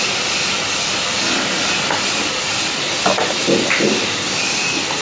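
Steady background hiss, with a few soft clicks of plastic LEGO pieces being handled, clustered around the middle.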